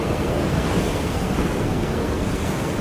Ploumanach, lighthouse, France - Heavy waves on a rock [Ploumanach]
les vagues s'écrasent contre les rochers. distance moyenne.
The waves crash against the rocks. average distance.
April 2019.
Bretagne, France métropolitaine, France